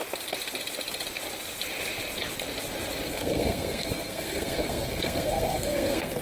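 Mountain bike ride heard from the rider's own camera: tyres rolling on gravel and then dirt singletrack, with a few sharp clicks and rattles from the bike. The rolling noise grows louder about three seconds in, as the bike comes off the gravel road onto the trail.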